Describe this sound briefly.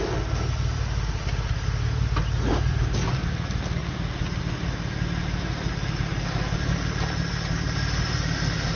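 Rock-crawler buggy's engine running low and steady as the buggy crawls over boulders.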